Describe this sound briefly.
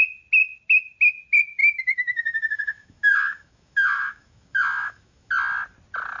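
Small-billed tinamou (inhambu-chororó) singing.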